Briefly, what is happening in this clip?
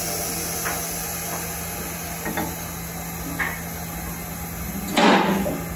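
Two-post hydraulic car lift lowering a car: a steady hiss with a low hum and a few light clicks and knocks.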